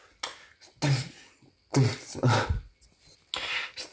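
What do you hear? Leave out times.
A person's short, breathy vocal noises close to the microphone, like coughs or throat clearing, in a string of separate bursts with quiet gaps between them.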